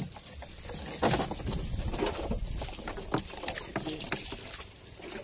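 Irregular knocks and splashing in and around a small fishing boat, over a steady low rumble.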